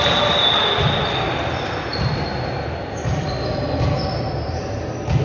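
Echoing sports hall ambience during a volleyball match: trainers give short high squeaks on the court floor over dull thuds and a low background of voices. A high steady tone lasts about a second at the start.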